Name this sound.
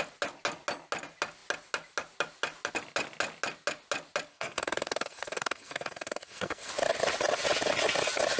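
woodworking tool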